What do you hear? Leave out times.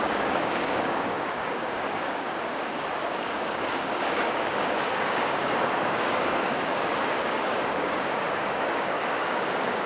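Ocean surf.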